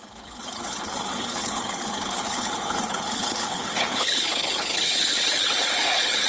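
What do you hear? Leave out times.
Bench drill press boring through a hard steel pin with an 8 mm bit. First a few clicks and knocks of handling.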